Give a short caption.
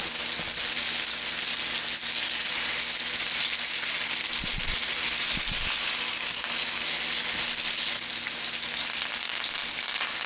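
Veal shanks sizzling in a stainless steel pan, a dense, steady frying hiss.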